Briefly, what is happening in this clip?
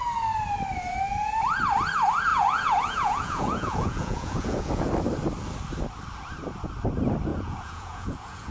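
Fire engine sirens passing, switching between a fast yelp and a slow wail that rises and falls.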